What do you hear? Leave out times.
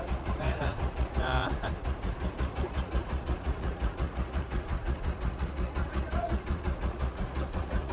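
Boat engine running steadily under way, a low sound with a fast, even pulse.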